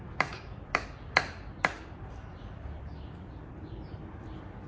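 A small plastic stamp knocked down onto a sheet of paper on a wooden tabletop: four sharp taps about half a second apart, then a fainter one near the end.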